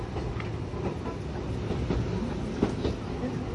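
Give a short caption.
Interior running noise of a Toden Arakawa Line 7000-series tram (car 7001) in motion: a steady low rumble from the motors and wheels with scattered clicks and knocks from the wheels on the rails.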